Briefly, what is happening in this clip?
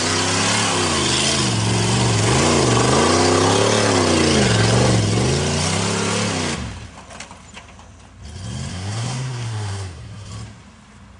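Pickup truck engine revved hard in repeated waves, its pitch rising and falling again and again.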